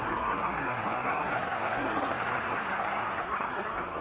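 Street traffic noise: a steady rush of passing road vehicles that slowly fades, with a faint engine hum in the first two seconds.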